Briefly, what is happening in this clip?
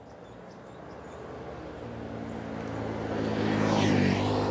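A motor vehicle drives past.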